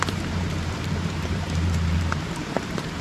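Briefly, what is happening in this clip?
Steady rain falling, with many scattered sharp ticks of drops.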